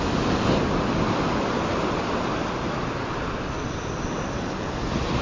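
Surf washing up the sand close by, a steady rushing noise.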